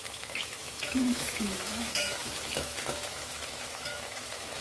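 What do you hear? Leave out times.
Sliced onions frying and sizzling in hot oil in a pot, stirred with a steel ladle that clicks and scrapes against the pot now and then. The sizzle slowly eases as the onions settle in the oil.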